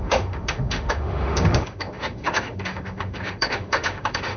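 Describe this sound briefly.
Screwdriver turning the retaining screws out of a night latch's metal back plate: a run of small, irregular metal clicks and scrapes.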